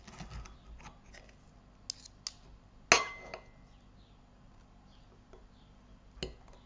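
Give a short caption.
Fork and knife cutting a portion of baked vegetables and toasted bread on a porcelain plate: soft scraping with scattered clicks of metal on the plate.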